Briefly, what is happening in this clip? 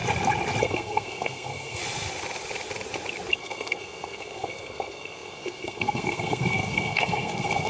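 Scuba regulator breathing underwater: bubbling rushes of exhaled air.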